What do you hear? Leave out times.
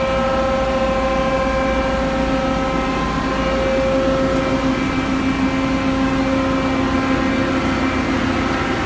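Mori Seiki SL-65A CNC turning center running under power.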